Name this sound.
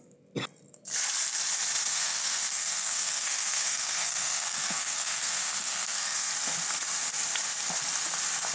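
frying food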